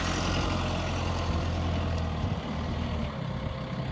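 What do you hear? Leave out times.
Diesel engine of a CAT DP35N 3.5-tonne forklift running steadily as the truck drives about.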